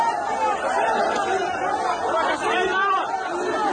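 Overlapping voices of several people talking and calling out at once: a jumble of chatter.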